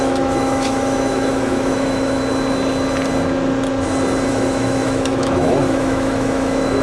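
1983 Matsuura MC-760-V2 CNC vertical machining center running with a steady hum while its Z axis is jogged. The ball screw and axis motor are quiet, with only a few faint clicks.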